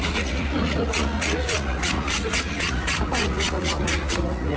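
Hand nail file rasping back and forth across fingernails in quick, even strokes, about five a second, under faint background chatter.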